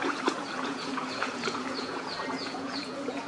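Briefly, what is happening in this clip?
Dogs wading and splashing through a shallow muddy rainwater puddle: water sloshing and trickling with many small splashes, over a steady low hum.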